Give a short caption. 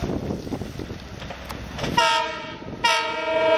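Horn of an approaching LIRR train's C3 cab car sounding a long blast.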